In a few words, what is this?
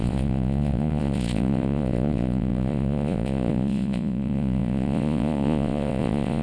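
car engine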